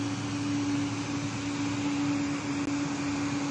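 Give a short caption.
Propeller-driven light aircraft engine running at high power, a steady drone with one fixed tone and a hiss around it.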